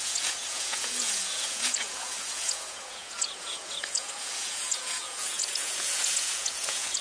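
Outdoor rural ambience: a steady high insect drone with scattered short, high chirps.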